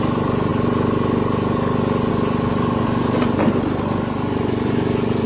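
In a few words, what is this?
lawn mower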